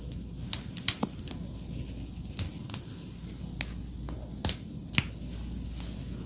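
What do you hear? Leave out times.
Hands gathering and twisting long, thick hair into a bun, picked up close by a wrist-worn microphone: a soft, steady rustle of hair with irregular crisp crackles and clicks.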